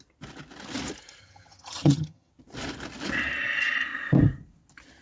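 Handling noises as small items are moved and set down: a knock about two seconds in, a second or so of rustling, then a louder thump near the end.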